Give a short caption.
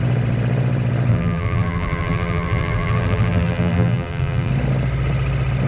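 Kawasaki Z650's parallel-twin engine running at low, steady revs, a constant loud hum with no revving.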